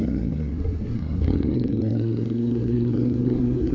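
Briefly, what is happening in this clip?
BMW R100's air-cooled boxer twin engine pulling away.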